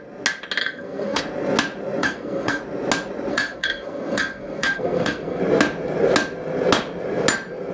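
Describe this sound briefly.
Hand hammer striking glowing Damascus steel on an anvil, shaping a cleaver blank.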